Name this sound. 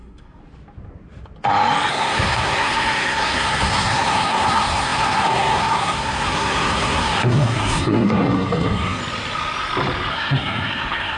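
angle grinder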